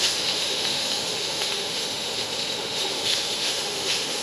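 SPAM frying in a small skillet on a camp stove: a steady sizzle with scattered pops and crackles.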